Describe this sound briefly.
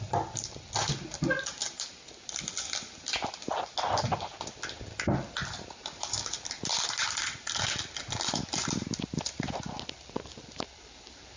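A small plastic surprise egg and its plastic wrapping being worked open by hand: irregular crinkling, rustling and sharp clicks of plastic, with a few louder snaps along the way.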